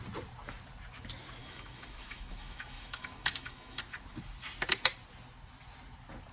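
A few light, sharp clicks and taps, scattered in the middle of the stretch with a small cluster about four and a half seconds in, over a faint steady low hum.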